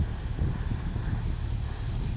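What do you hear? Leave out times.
Porsche 911 GT2 RS twin-turbo flat-six idling steadily, a low even hum, with a steady hiss over it.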